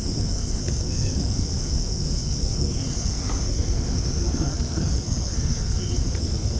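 Steady high-pitched chorus of insects with a low rumble underneath, and a couple of faint clicks near the end.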